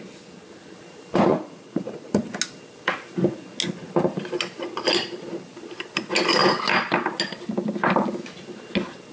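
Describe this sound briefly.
Irregular metallic clicks, clacks and scrapes of a Glock pistol being field stripped: the slide comes off the frame, and the recoil spring and barrel are lifted out and set down on a wooden table.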